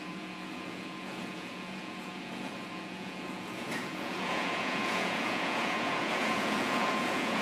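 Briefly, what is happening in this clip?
Running noise inside a JR 103 series electric train car (KuMoHa 103-1512): rail and motor noise over a steady hum.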